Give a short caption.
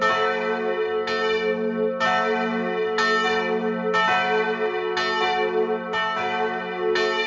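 Several large church bells swinging and ringing together in a full peal, heard close up from inside the belfry.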